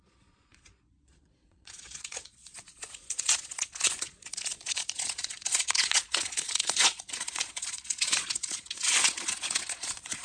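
Foil hockey card pack wrapper being torn open and crinkled by hand. It starts about two seconds in and runs on as dense crackling.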